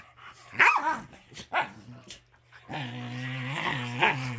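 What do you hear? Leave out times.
Several dogs play-fighting: short sharp barks and yips.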